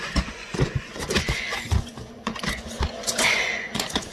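Hands handling a cardboard shoebox and the items inside it: irregular light knocks, taps and rustles.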